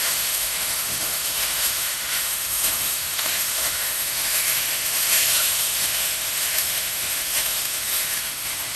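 Sliced chicken and onions sizzling steadily in hot oil in a non-stick wok as they are stir-fried, with soft scrapes of a spatula against the pan.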